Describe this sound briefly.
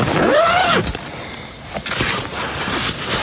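A zip being pulled, its buzz arching up and down in pitch with the speed of the pull.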